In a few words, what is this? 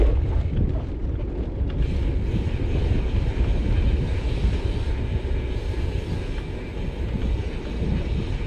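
wind noise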